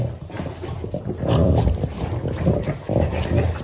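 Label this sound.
dog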